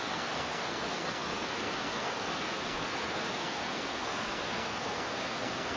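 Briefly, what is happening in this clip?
Fast-flowing floodwater rushing down a street: a loud, steady wash of churning water.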